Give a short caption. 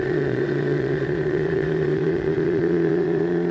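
Sport motorcycle's engine heard from on board while riding a track in third gear.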